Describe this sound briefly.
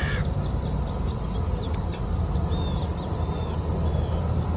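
Steady outdoor chorus of late-summer insects, a shrill high drone, over a low steady rumble.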